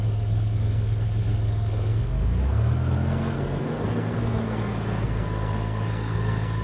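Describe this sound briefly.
1992 Toyota 4Runner engine idling steadily.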